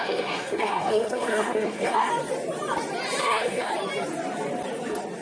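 Overlapping chatter of several people talking at once among football spectators, with no single voice standing out.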